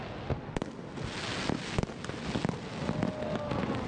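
Aerial fireworks: shells going off in many sharp bangs at uneven intervals over a continuous crackling hiss.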